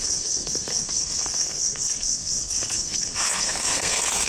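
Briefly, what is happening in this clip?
A steady, high-pitched insect chorus trilling with a rapid pulse.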